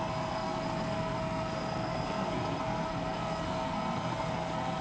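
Light aircraft's engine and propeller heard from inside the cabin in steady cruise: a loud, unchanging drone with a few steady whining tones over it.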